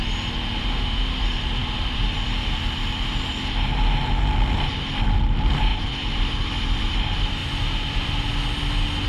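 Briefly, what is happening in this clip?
Single-cylinder dual-sport motorcycle engine running at a steady riding speed, mixed with steady wind rush on the action-camera microphone.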